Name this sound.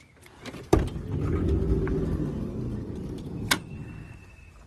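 sliding door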